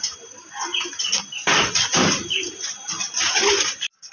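Domestic pigeons cooing in a loft, with loud flurries of wing flapping about two seconds in and again near the end; the sound cuts off suddenly just after four seconds.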